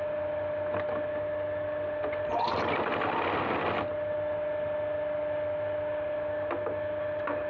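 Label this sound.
sewing machine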